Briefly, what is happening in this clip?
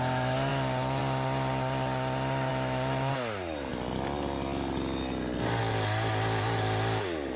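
Two-stroke chainsaw at full throttle cutting into the top of a wooden post.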